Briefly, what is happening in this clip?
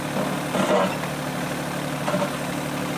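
Yuchai YC15-7 mini excavator's diesel engine running steadily while digging.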